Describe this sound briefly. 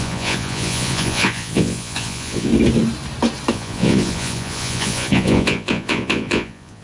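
Noodles and vegetables being stir-fried in a large iron wok over a gas wok burner: steady sizzling and burner noise with irregular clacks and scrapes of chopsticks and a metal ladle against the wok.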